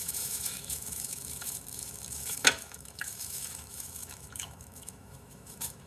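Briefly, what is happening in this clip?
Close-up crunching and chewing of crispy BBQ Golden Olive fried chicken.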